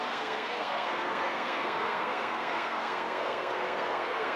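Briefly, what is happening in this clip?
Several stock race cars' engines running hard together in a pack at racing speed, their overlapping notes blending into one steady, loud drone.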